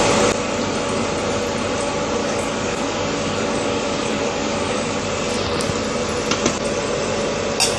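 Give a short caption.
Bread-and-onion fritters deep-frying in hot sunflower oil.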